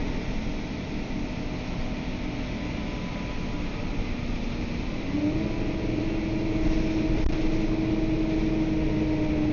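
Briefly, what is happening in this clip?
Mercedes-Benz Citaro city bus engine idling while the bus stands still, heard from behind the rear engine bay.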